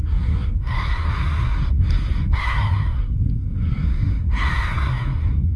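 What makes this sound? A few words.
breathing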